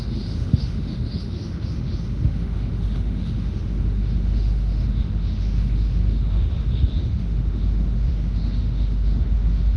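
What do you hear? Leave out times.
Birds chirping in quick runs of short falling notes over a steady outdoor rumble.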